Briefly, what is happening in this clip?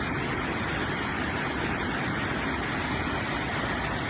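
Waterfall cascading over boulders: a steady, even rush of whitewater with no breaks or changes.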